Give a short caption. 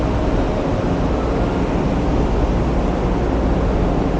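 Train-station platform ambience: a steady rushing noise with a faint low hum.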